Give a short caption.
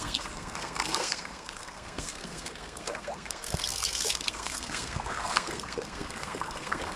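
Creek water flowing and rippling over a shallow stony bed, a steady rush that swells a little louder now and then.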